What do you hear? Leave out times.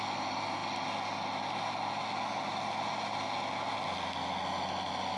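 John Deere 6910 tractor's six-cylinder diesel engine working steadily under load as it pulls a five-furrow plough through the soil. It grows gradually louder as the tractor comes closer.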